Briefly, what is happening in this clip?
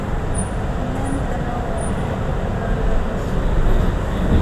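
A Doha Metro train running, heard from inside the carriage.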